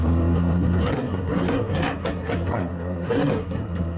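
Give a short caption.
1993 Caterpillar 320L excavator's Caterpillar 3066 six-cylinder diesel running, its note shifting several times as the hydraulics work, with intermittent clanks and knocks from the machine.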